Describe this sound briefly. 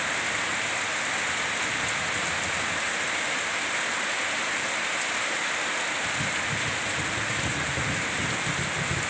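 Heavy rain falling steadily on the ground and pouring off a roof edge, a dense continuous hiss.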